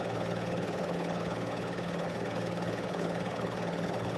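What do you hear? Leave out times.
Steady mechanical hum made of several fixed tones.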